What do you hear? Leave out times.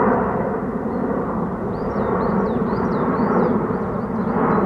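Airbus A400M Atlas's four turboprop engines and eight-bladed propellers droning as it flies low overhead.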